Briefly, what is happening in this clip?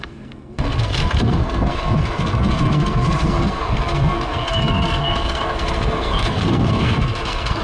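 Wind buffeting the camera's microphone on a moving electric bike, with a steady whine from the bike's motor underneath.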